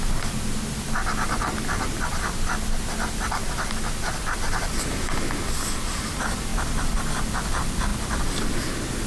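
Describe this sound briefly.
Sailor 1911S Fresca fountain pen's zoom nib writing on notebook paper.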